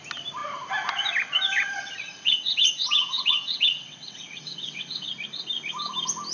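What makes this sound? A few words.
zebra dove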